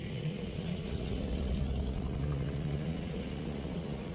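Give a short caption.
City street traffic: vehicle engines running and passing.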